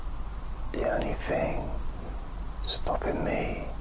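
A man whispering two short phrases close to the microphone, about a second and about three seconds in, over a low steady hum.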